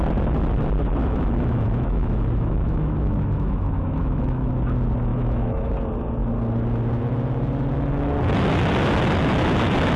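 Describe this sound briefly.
BMW Z3's engine heard from inside the cabin, loud and distorted, driven hard on track with its pitch rising and falling as the car accelerates and lifts.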